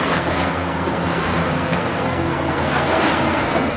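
Jet ski engines running steadily, with water rushing and spraying under the hulls and wind noise on the microphone.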